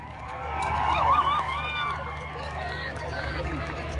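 Crowd of people talking and calling out, many voices overlapping, with a steady low hum underneath.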